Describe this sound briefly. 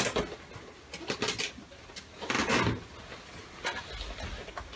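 Latex balloons taped across a doorway rubbing and squeaking as a person squeezes through them, with scattered bumps against the floor and door frame. The sounds come as a string of short scrapes and squeaks.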